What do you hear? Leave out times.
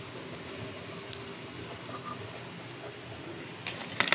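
Hot oil sizzling in a kadai as beguni (eggplant fritters) are lifted out on a steel slotted spoon.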